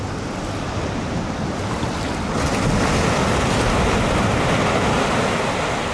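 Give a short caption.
Ocean surf.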